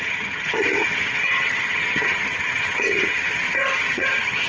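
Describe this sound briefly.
Chopped tomatoes sizzling in hot ghee in a large metal pot, stirred with a metal spoon that knocks and scrapes against the pot, each knock ringing briefly.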